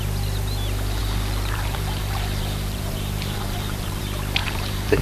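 Water sloshing around a man's waders as he wades through shallow water, over a steady low hum, with two small ticks near the end.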